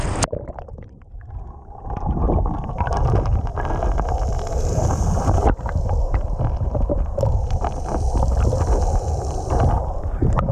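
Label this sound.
water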